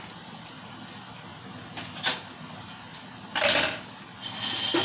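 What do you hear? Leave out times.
Kitchen sounds: a few sharp knocks and clicks, like pots or utensils being handled, over the low sound of a lidded pan cooking.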